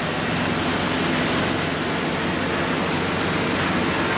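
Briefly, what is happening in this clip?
Steady mechanical roar with a constant low hum from commercial kitchen equipment, unchanging throughout.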